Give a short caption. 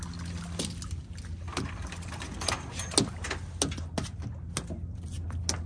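A hooked fish being played in at the water's surface.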